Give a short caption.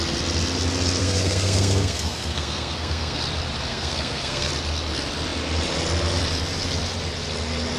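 Race truck's turbodiesel engine running hard as it laps the circuit.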